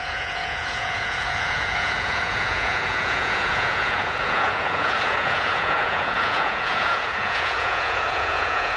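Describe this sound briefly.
A KiHa 183 series diesel train approaching and passing.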